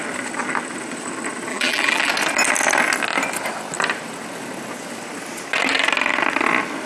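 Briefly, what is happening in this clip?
Small spinning tops spinning on a plywood desktop, rattling, scraping and clicking as they skitter and knock into one another.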